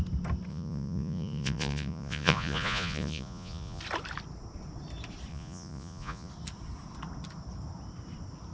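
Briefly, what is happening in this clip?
Water sloshing against a bass boat's hull under a low steady hum.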